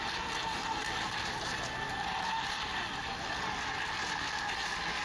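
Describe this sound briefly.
Several radio-controlled racing boats running at speed over the water, a steady motor whine with no break.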